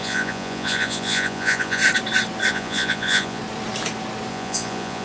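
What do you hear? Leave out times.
A natural hog-bristle filbert brush scrubbing oil paint onto a smooth gesso-primed aluminum panel.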